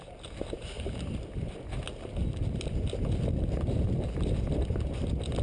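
Running footsteps thudding on a dirt trail, with low rumble from movement and wind on a body-worn camera's microphone. The thudding grows louder about one and a half seconds in as the pace picks up.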